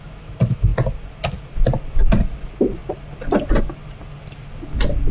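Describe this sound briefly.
Computer keyboard typing: irregular single keystrokes while a file name is typed.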